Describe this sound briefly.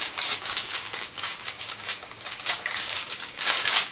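Plastic packaging rustling and crinkling in the hands as a shipping heat pack is opened.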